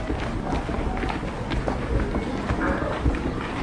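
Footsteps on stone paving, with a click about every half second, along with indistinct voices of people walking nearby.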